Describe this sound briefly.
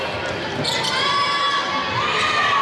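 Basketball crowd in a gym shouting and cheering, many voices at once, with a basketball bouncing on the hardwood court underneath.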